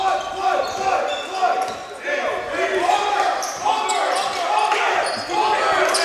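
Gym court sounds during live play: players and coaches calling out across the hall, with a basketball being dribbled on the hardwood floor.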